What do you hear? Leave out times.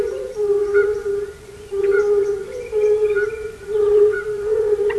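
A chorus of many European fire-bellied toads (Bombina bombina) calling: countless short, clear, low notes overlapping into a pulsing carpet of sound.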